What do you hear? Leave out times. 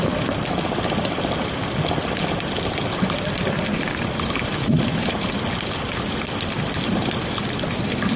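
Underwater ambience.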